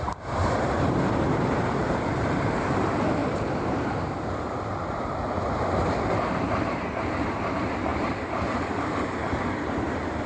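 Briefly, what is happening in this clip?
Frecciarossa 1000 high-speed electric train passing at speed.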